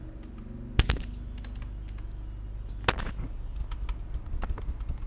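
Typing on a computer keyboard: a run of quick, light key clicks, with two sharper, louder strikes about a second in and about three seconds in.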